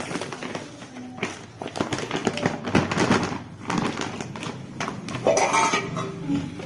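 Bubble wrap and a glossy plastic protein-powder pouch crinkling and crackling as they are pulled apart and handled, in irregular bursts.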